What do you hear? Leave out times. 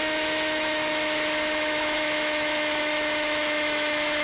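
Sport motorcycle engine held at high revs at motorway speed, heard from onboard: a steady engine note over rushing wind.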